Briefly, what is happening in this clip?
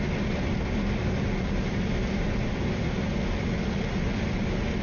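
Steady low rumble of a car driving, heard from inside the cabin: engine and road noise with the hiss of tyres on a wet road, even throughout.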